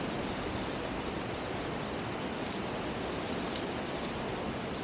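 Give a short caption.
Steady rushing of a waterfall, growing gradually louder, with a few small clicks and knocks over it.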